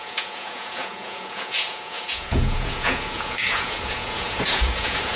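Interior door being opened: several sharp clicks and knocks from the handle and latch over a steady background hiss.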